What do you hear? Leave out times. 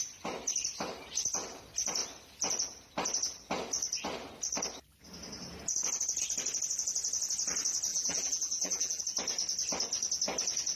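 Caged velvet-fronted nuthatch singing continuously.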